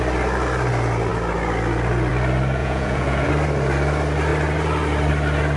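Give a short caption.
Off-road vehicle's engine running steadily while driving, heard from inside its open cab.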